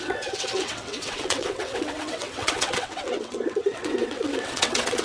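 Domestic pigeons cooing over and over, several overlapping wavering coos, with a few sharp clicks in between. The cooing is the resident birds' threat display toward a newly introduced young pigeon.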